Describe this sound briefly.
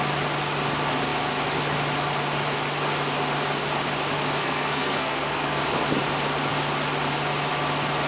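Boat's inboard engine running steadily under way with a low, even hum, under the loud rush of the churning wake water.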